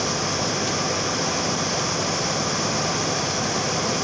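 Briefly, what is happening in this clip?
Steady hiss and whir of a running water-cooled desktop PC, its fans and cooling running with no change.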